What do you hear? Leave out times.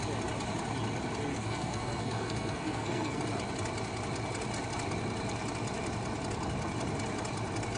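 Engine of a large vintage steel-wheeled tractor running steadily under load as it pulls a plough, with a fast even beat. It runs easily, with no hint of labouring.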